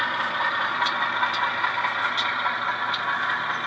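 Diesel engine sound from the ESU sound decoder of an HO-scale Pennsylvania Railroad Alco RS-11 model locomotive, played through its small onboard speaker, running steadily as the model moves, with a few faint ticks.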